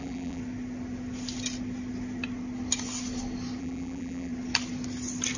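Small parts of an opened dosimeter being handled by hand, giving a few light clicks, clinks and scrapes over a steady hum.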